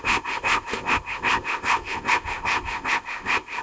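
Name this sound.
hand saw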